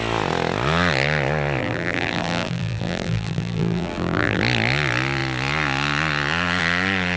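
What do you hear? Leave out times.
Triumph TF 250-X single-cylinder four-stroke motocross bike ridden hard on a dirt track, its engine revving up and falling back over and over as it accelerates and backs off.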